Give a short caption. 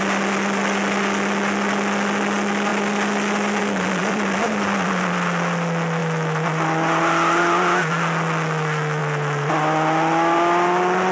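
Formula 4 race car engine heard from the cockpit.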